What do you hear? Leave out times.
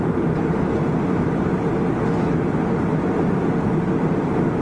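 Steady cabin noise of a passenger aircraft in flight: an even, unchanging low rumble of engines and airflow, heard from inside the cabin.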